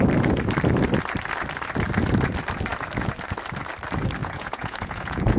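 Crowd applauding, many hands clapping at once.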